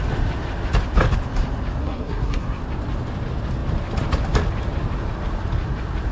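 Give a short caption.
Wind buffeting the microphone while riding a Lime electric scooter, with a steady low rumble from the wheels on concrete and irregular sharp clacks as the scooter rattles over pavement joints and cracks.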